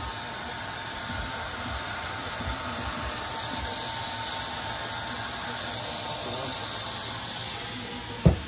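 DeWalt handheld router with a flush-trim bit running free off the work, then switched off about six and a half seconds in, its whine falling as the motor winds down. A single sharp knock near the end.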